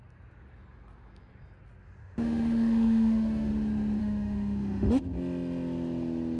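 Sports-car engines of a Porsche 992 GT3 and a C8 Corvette rolling side by side at a steady speed: a loud, even engine drone that cuts in suddenly about two seconds in, after a quieter low rumble. About five seconds in there is a brief click, and the pitch steps slightly higher.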